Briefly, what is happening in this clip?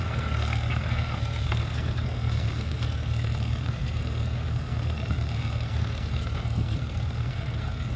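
Vintage grey Ferguson tractor engine running steadily under load, pulling a mounted two-furrow plough, heard close behind.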